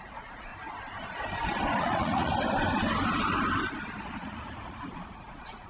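A car driving past at speed: its tyre and engine noise swells over about two seconds, drops sharply as it goes by, and fades away. Two short clicks near the end.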